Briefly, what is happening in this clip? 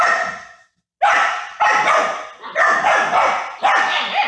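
A puppy barking in play.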